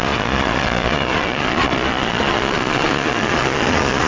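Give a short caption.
City street traffic noise: a steady wash of passing vehicles.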